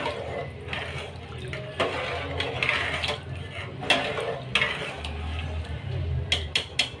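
Metal spoon scraping and clattering in a large metal pot as rice is added to chicken broth and stirred in, with the liquid sloshing. There are several sharp clinks of the spoon on metal near the end.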